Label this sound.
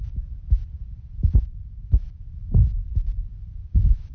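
handling noise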